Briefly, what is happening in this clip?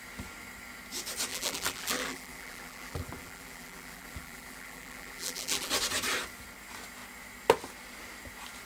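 Lime halves twisted and pressed on a plastic hand citrus reamer.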